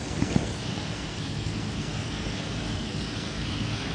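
Steady rushing outdoor noise with two faint sharp clicks about half a second in.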